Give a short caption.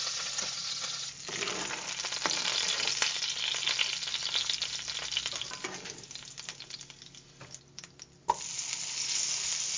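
Oil sizzling and crackling in a frying pan as halved onions, garlic cloves and pieces of Korean leek fry.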